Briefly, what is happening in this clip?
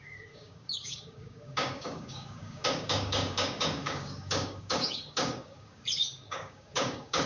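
Caged songbird singing short whistled phrases that slide up and down in pitch.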